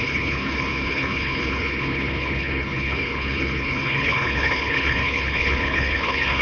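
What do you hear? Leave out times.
A small motorboat's engine running at a steady speed under way.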